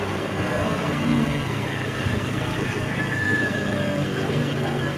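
Honda Aviator scooter's single-cylinder four-stroke engine idling steadily while the carburettor's idle-speed screw is turned down, its speed easing from a fast idle toward normal idle.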